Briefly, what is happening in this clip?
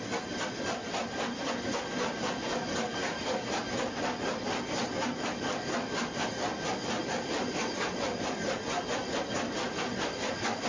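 Narrow-gauge steam locomotive working hard.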